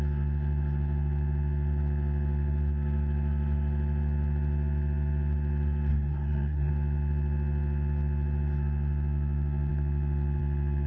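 The electric motor of a radio-controlled boat running at a steady speed, heard underwater as a loud, unchanging drone of several tones.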